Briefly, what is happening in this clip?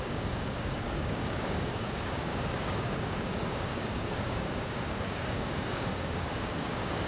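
Steady rushing noise of wind and a choppy sea breaking on rocks.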